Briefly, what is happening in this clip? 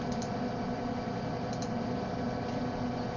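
Steady hum and hiss from a microphone set too loud, with a few faint mouse clicks scattered through it.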